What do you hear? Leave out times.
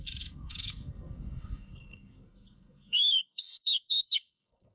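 Female oriental magpie-robin calling.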